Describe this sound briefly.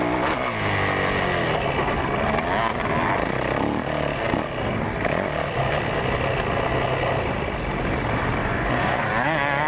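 Yamaha YZ450F four-stroke single-cylinder motocross engine heard close up from on board, revving hard up and down again and again as the throttle is worked through the corners and jumps of a dirt track.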